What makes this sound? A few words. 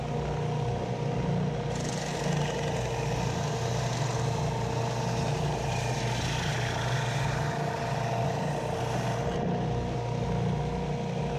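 belt sander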